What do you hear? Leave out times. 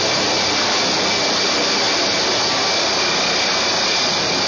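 MD 902 Explorer air ambulance helicopter lifting off and climbing away.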